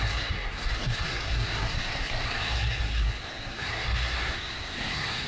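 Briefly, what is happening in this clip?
Go-kart engine running, heard from onboard while the kart is driven, with a few sharp knocks from the kart.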